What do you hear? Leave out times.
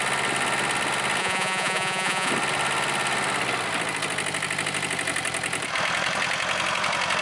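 Kubota B7000 compact tractor's diesel engine running steadily while driving the rear rotary tiller.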